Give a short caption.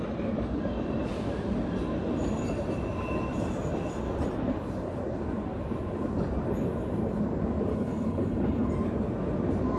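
Kalka–Shimla narrow-gauge toy train.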